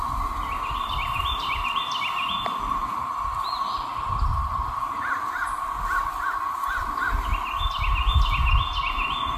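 A chorus of 13-year periodical cicadas of the Great Southern Brood droning steadily and without break. Songbirds call over it: a phrase of rising stepped notes twice, and a string of short chirps in between. Some low rumbles come through now and then.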